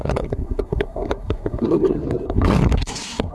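Muffled underwater rumble and bubbling around a submerged camera, with many small clicks and knocks. About two seconds in comes a loud rush of water as the camera breaks the surface.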